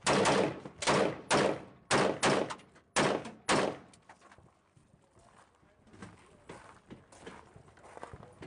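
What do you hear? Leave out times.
Gunfire in quick strings.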